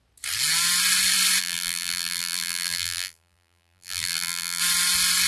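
Small brushed DC motor with a paper disc on its shaft, switched on with a push-button switch: it spins up to a steady high whir, then is switched off and winds down. This happens twice, a run of about three seconds and then one of about two seconds.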